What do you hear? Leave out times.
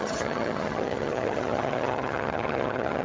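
Helicopter running overhead.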